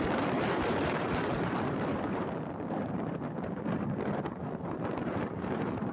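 Wind buffeting the microphone in a steady, loud rush.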